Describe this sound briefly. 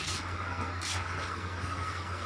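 Shop room tone: a steady low hum and a thin steady high whine, with a few soft rustles or clicks.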